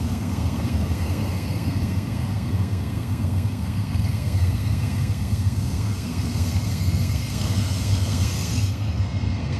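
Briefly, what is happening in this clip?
BNSF double-stack intermodal train's cars rolling past close by: a steady, loud rumble of steel wheels on rail.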